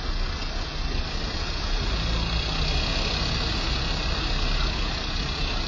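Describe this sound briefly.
Steady car and street traffic noise.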